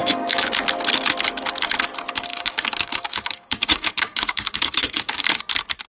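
Rapid typing on a computer keyboard, a fast run of key clicks that stops about five and a half seconds in. A single brief click follows near the end.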